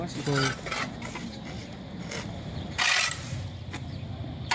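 A shovel blade scraping across the gritty dirt ground beside a compost heap: two short, harsh scrapes, about 3 s in and again near the end.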